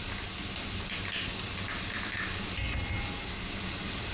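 Diced onion, carrot, celery and freshly added garlic sizzling steadily in olive oil, with a wooden spoon clicking as it scrapes the garlic off a small ceramic dish, and a couple of dull knocks about three seconds in.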